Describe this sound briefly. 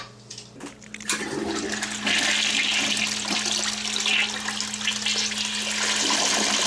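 A few faint scrapes and clicks.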